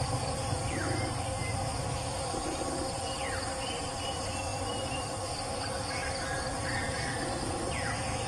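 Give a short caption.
Insects droning steadily.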